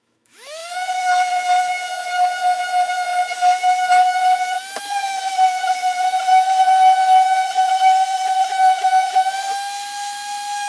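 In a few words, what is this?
orbital sander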